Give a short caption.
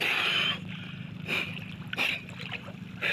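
Water splashing as a man chases fish by hand in chest-deep water beside a wooden boat.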